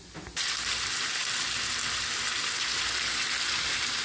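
Sliced onion and freshly added ground beef sizzling in olive oil in a frying pan, a steady hiss with light crackles. It starts suddenly about half a second in.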